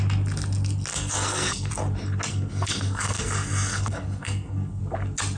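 Close-miked mouth sounds of a person eating curried meat and rice by hand: biting, chewing, lip smacks and soft squishes, in quick irregular clicks over a low hum.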